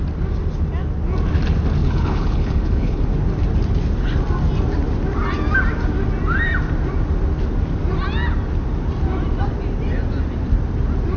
Langel Rheinufer, Köln, Deutschland - Eine Mutter mit Kind und Hund, im Hintergrund ein Schiff
Am Rheinufer, etwa 3-4 Meter oberhalb des Strandes aufgenommen. Eine Frau mit Kind und Hund spielen am Wasser. Im Hintergrund rauscht ein Rheinschiff.
This recording was done on the bank of the Rhine, about 3-4 meters above the beach. A woman with child and a dog are playing at the water. In the background a sounds a ship.
Cologne, Germany, 9 March